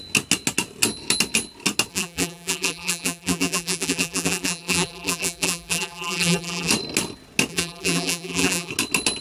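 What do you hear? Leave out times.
Two spinning Beyblade Burst tops rubbing and knocking against each other in a clear plastic stadium.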